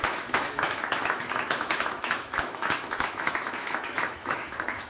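A small audience applauding, with one person clapping close by; the clapping thins out near the end.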